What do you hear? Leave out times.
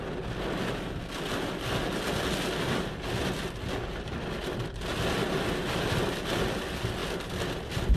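Heavy rain pouring onto a car's roof and windshield, heard from inside the cabin as a dense wash of noise that swells and eases in waves.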